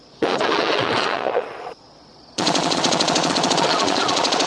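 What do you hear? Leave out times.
Two bursts of machine-gun fire, rapid and evenly spaced shots.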